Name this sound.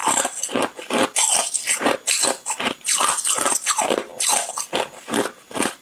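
ice chewing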